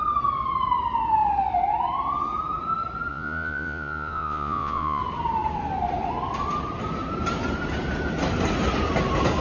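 An emergency vehicle's siren wails slowly, its pitch falling and rising about every four seconds. From about six and a half seconds in, the rumble of a Bombardier R142 subway train pulling in along the elevated track swells beneath it.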